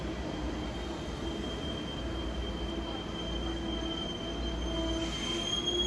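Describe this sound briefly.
Deutsche Bahn ICE train running along the platform.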